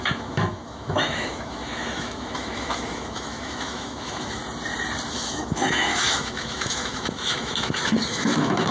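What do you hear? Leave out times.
Soft handling noises from a wet cat being lathered and clambering up onto a person's shoulder: scattered rustles and light knocks.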